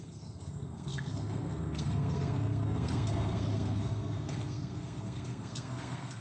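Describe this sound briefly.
Wet chewing, lip-smacking and fingers working food on steel plates as two people eat rice and egg curry by hand.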